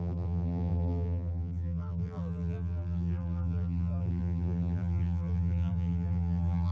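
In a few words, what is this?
car engine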